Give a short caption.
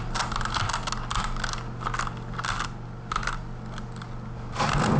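Typing on a Redragon Kumara K552 mechanical keyboard with lubed Outemu Red switches: irregular clusters of key clicks as whole words are stroked as steno chords, over a steady low hum.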